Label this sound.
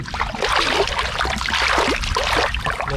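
water splashing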